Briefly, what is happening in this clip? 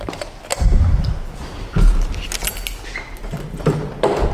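Scattered clicks, knocks and low thumps of handling and moving about, with a door being opened.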